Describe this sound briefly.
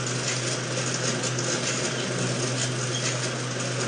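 16mm film projector running steadily, its mechanism whirring and clattering as the film is fed through, over a constant low motor hum.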